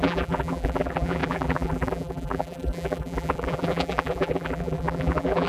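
Wind buffeting the microphone on a boat under way: loud and gusty, with the boat's running and water noise beneath it.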